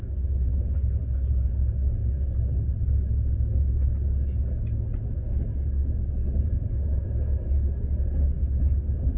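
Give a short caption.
Steady low rumble of an Alfa Pendular tilting electric train running at speed, heard from inside the carriage.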